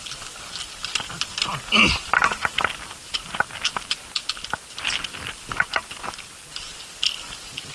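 Footsteps crunching on a dry gravel path, with irregular clicks and taps, some sharper than others.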